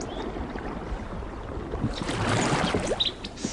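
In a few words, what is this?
kayak paddle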